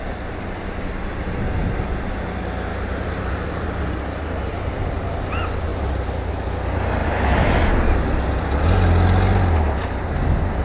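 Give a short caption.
Honda Gold Wing GL1500 flat-six engine idling with a steady low rumble, with street traffic passing.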